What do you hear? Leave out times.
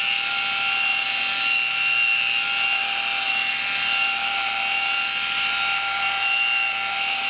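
High-speed variable-speed rotary buffer running steadily, its foam pad polishing swirl mark remover into car paint; the motor gives a constant whine.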